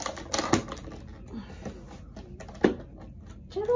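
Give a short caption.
Rigid clear plastic food clamshell crackling and clicking as it is handled and opened, in an irregular string of sharp clicks and crinkles.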